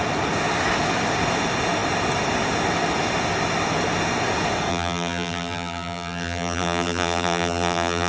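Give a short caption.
Hot air rework station blowing a steady jet of hot air onto a processor chip's pins to melt the solder and desolder it.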